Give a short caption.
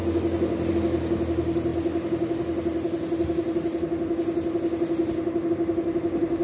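Small air compressor running steadily with a rapid pulsing beat, under the high hiss of an air spray gun spraying paint onto a motorcycle wheel rim.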